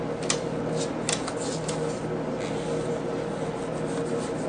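Kitchen knife cutting into the rough, thick skin of a mamey sapote: faint scraping with a couple of light clicks in the first second and a half, over a steady low hum.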